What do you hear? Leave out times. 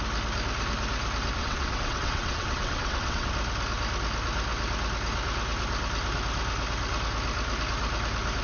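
Cockshutt 1750 tractor's diesel engine idling steadily just after a cold start without ether or glow-plug preheat.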